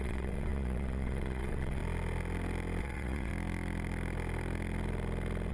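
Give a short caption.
A small aircraft's engine and propeller running with a steady, low-pitched drone that holds an even note and does not rev up or down, over a wash of rushing air.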